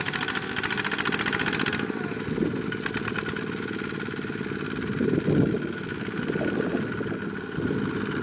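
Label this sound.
walking tractor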